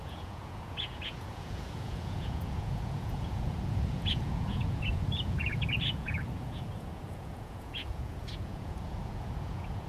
Birdsong, In windbreaks, The weather is very hot
Zoom H2n MS +XY
Taitung County, Taiwan, 5 September 2014